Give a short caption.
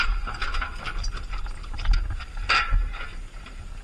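A dirt bike is pushed up a metal loading ramp onto a steel hitch carrier.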